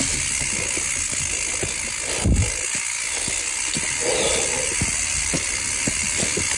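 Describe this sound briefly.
Mountain bike rolling down a dirt singletrack: tyres on dirt and a steady fine clicking like a rear freehub ratchet while coasting.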